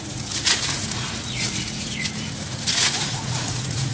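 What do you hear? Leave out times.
Hands crushing clumps of packed dry sand.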